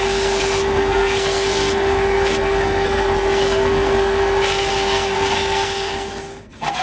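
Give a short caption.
A chisel scrapes and pares wood in uneven strokes.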